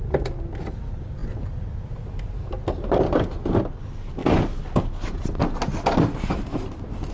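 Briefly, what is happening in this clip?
Hands handling the opened HP Smart Tank 515 inkjet printer.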